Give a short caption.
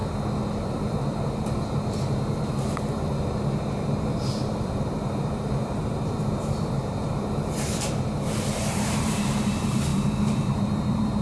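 Interior of a stationary Sm5 Stadler FLIRT electric commuter train: a steady low hum from its onboard equipment while it waits at the platform, with a few sharp clicks now and then.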